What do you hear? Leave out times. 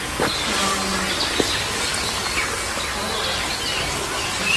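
Giant pandas chewing bamboo, heard faintly over a low outdoor hiss.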